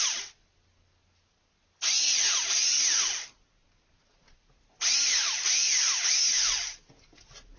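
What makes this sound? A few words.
electric reel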